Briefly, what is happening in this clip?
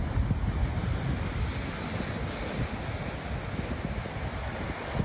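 Sea waves breaking and washing up a shingle beach.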